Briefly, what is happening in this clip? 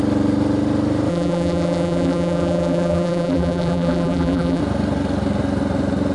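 Honda Rebel 500's parallel-twin engine running at low road speed.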